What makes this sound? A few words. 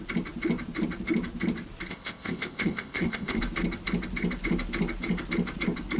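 lockpick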